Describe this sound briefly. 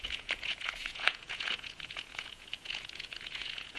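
Foil trading-card pack wrapper being torn and handled: faint, irregular crinkling and crackling of the foil.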